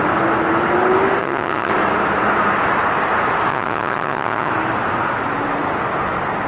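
Steady rushing hum of distant engines outdoors, slowly fading, with a faint gliding tone about half a second in.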